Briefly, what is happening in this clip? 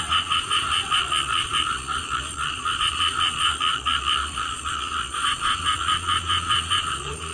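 Chorus of many frogs calling after rain.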